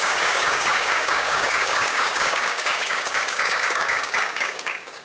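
A loud audience of students applauding, the clapping dying away near the end.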